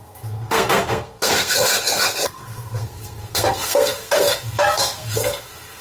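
Stainless-steel lid and cooking pot clinking and clanking as the lid is handled and lifted off, with several sharp metallic knocks that ring briefly and a scraping stretch in between.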